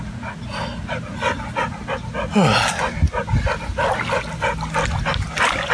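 Black-and-white spaniel-type dog panting, about three to four quick breaths a second, with a short sound falling steeply in pitch about two and a half seconds in.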